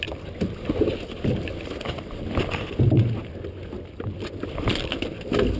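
Muffled, irregular knocks, thumps and rustles of a salmon set net and fish being handled aboard a small boat, heard through a waterproof camera case. A heavier thump comes about halfway through and another near the end.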